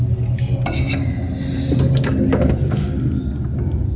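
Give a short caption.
Light metallic clinks and taps of a pulley installer tool and a power steering pump pulley being handled and fitted onto the pump shaft, scattered throughout, over a low steady hum.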